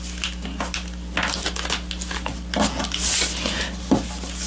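A sheet of paper being folded down and creased by hand: faint rustling and crinkling with a few small ticks, the loudest rustle about three seconds in.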